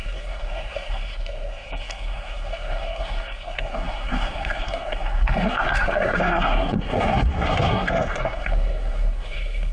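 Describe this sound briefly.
Muffled underwater churning and bubbling of pool water stirred by a swimmer's strokes and kicks, heard through a submerged camera, with a steady low hum beneath.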